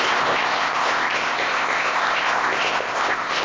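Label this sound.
applause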